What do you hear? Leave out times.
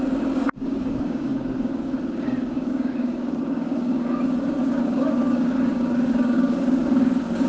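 A loud, steady low drone, like a running motor, with a faint mutter of voices.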